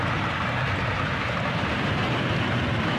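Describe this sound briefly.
OO-gauge model train rolling past on the layout's track, a rake of loaded coal hopper wagons: a steady rumble and hiss of small metal wheels running on the rails.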